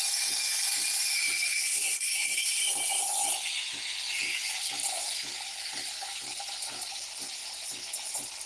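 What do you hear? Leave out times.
Turin Legato espresso machine's steam wand steaming milk in a pitcher.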